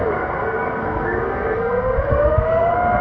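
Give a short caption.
Dutch air-raid warning siren wailing.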